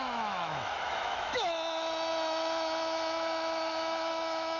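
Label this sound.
commentator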